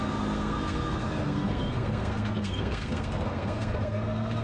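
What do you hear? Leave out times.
BMW rally car's engine running hard under load on a gravel stage, heard from inside the cabin, with tyre and road noise and scattered ticks of gravel hitting the car.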